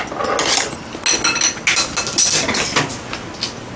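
Tableware clattering: a series of sharp knocks and clinks of utensils against bowls and a metal pot. A few of them ring briefly, about one and a half seconds in, and the loudest knock comes about two and a half seconds in.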